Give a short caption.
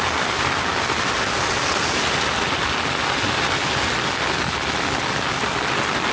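Steady rain falling, an even wash of noise.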